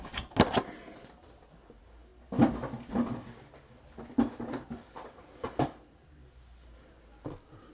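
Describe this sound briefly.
Hands handling cardboard trading-card boxes on a table: scattered rustles, scrapes and light knocks as the small boxes are pulled from the case and set down in a stack.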